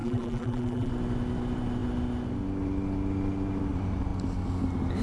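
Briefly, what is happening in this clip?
Kawasaki Z800's inline-four engine running at steady cruising revs under constant wind noise.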